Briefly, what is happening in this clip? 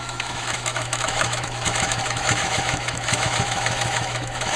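Electric sewing machine running steadily at speed.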